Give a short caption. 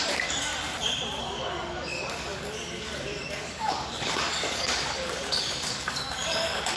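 Table tennis balls clicking off paddles and tables in irregular runs of sharp ticks during rallies, from this table and neighbouring ones, over the steady talk of people in the hall.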